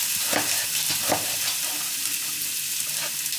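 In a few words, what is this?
knife chopping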